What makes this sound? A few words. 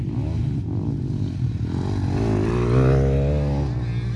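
dirt bike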